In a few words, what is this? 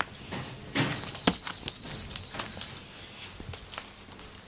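cat footsteps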